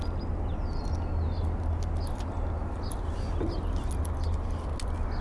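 Wind rumbling on the microphone, with faint bird chirps and a single sharp click about four and a half seconds in.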